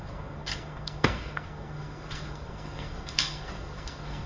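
A few light clicks and one sharper knock about a second in, from small hard objects being handled on a workbench, over a steady low hum.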